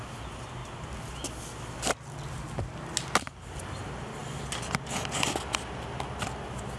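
A steady low mechanical hum, with four sharp clicks or knocks between about two and five seconds in.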